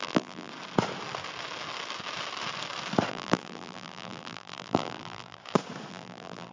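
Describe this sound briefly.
Display fireworks, aerial shells and cakes, launching and bursting.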